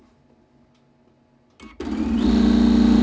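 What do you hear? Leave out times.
Computerised sewing machine stitching a seam.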